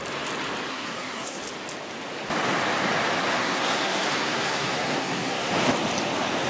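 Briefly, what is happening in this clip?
Surf washing onto a beach.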